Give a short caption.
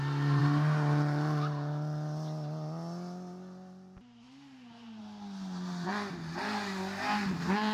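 Engines of racing hatchbacks revving hard through tight hairpins and cone chicanes, one car after another. The revs climb.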